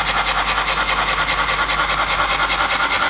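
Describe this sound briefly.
Steam locomotive sounds from the Proto-Sound 3.0 system of an MTH HO-scale Erie 2-8-8-8-2 Triplex model, played through its onboard speaker as it runs: a steady, fast chuffing that carries on without a break.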